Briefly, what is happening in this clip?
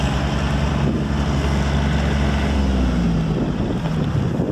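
John Deere 3120 compact tractor's three-cylinder diesel engine running steadily.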